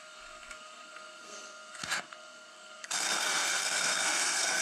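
A sharp clack about two seconds in, then about a second later a MIG welding arc strikes and runs with a loud, even sizzling hiss, laying a weld bead that fixes a steel grouser bar onto a dozer track shoe.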